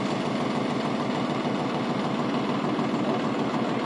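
Diesel farm engine idling steadily, with an even, rapid chugging.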